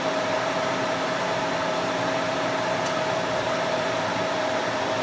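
Three-phase electric motor of a milling machine running steadily with its belts off, fed from single-phase 220 V through a converter: a steady whir with a constant whine.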